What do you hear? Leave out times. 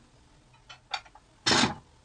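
Bowls and plastic food containers being handled on a cabinet shelf: scattered knocks and light clatters, a few of them sharp.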